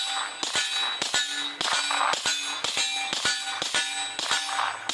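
A PSA Dagger 9mm pistol fitted with a Dead Air Mojave 9 suppressor fires a rapid string of shots, about two to three a second, with standard 115-grain supersonic ammunition. Each shot is followed by the clanging ring of the steel targets being hit.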